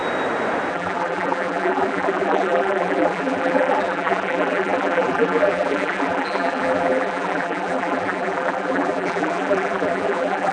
대한민국 서울특별시 서초구 동작역 1번출구 - Dongjak Station, Gate No.1
Dongjak Station, Gate No.1, Subway bridge alongside a stream
동작역 1번출구, 동작대교
동작구, 서울, 대한민국, 18 September